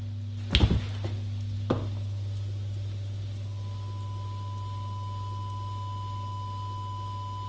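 A person collapsing onto the floor: a heavy thud about half a second in, then a lighter knock about a second later, over a steady low hum. From about three and a half seconds in, a steady high-pitched tone rings on.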